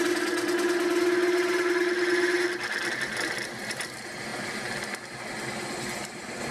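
Milling machine drilling through a stack of clamped metal plates: a steady motor and spindle hum with a fast rhythmic chatter. The hum drops away about three seconds in, and the machine runs on more quietly.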